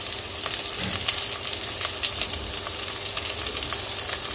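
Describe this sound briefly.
Sliced onions, ginger and whole spices sizzling steadily in hot oil in an aluminium pressure cooker, with many small crackles of spattering oil.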